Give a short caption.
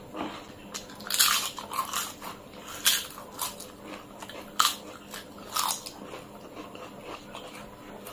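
Crunching bites into a crisp fried papad, several sharp crunches with softer chewing between.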